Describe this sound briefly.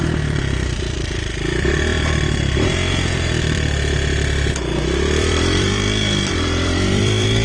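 Honda CRF100F dirt bike's small four-stroke single-cylinder engine running while ridden, its pitch rising and falling back over and over as it accelerates and eases off.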